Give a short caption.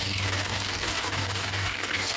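Aerosol can of Great Stuff Window & Door expanding foam hissing steadily as foam is sprayed out through its straw applicator.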